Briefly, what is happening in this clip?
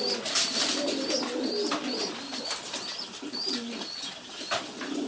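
Domestic pigeons cooing, a low wavering coo repeating again and again.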